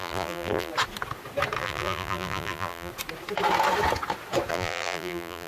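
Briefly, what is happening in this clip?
Light irregular clicking, tapping and rustling of plastic and metal parts being handled, as a router's antenna board and casing are fitted back onto its heat sink.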